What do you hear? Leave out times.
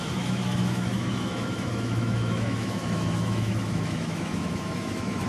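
A wood crushing and grinding line (rotor-type wood powder mill) running under load. It makes a steady loud drone with a strong low hum and thin high whining tones that slowly sink and rise in pitch, over an even rushing noise.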